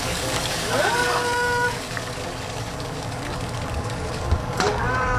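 Smoking-hot sesame oil poured over a steamed scorpionfish and shredded scallions, sizzling hard at first and slowly dying down. Voices let out a drawn-out "ooh" about half a second in and again near the end.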